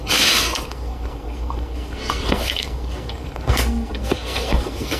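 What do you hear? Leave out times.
Dog gnawing a bone chew: irregular crunches and wet chewing.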